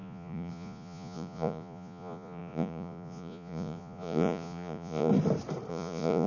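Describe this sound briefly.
Southern ground hornbill striking and tearing at a cardboard box with its bill: irregular knocks and cardboard rustling.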